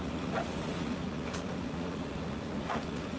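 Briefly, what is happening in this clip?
Items being handled in a metal tool chest.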